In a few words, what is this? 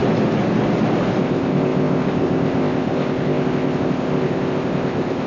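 jet engine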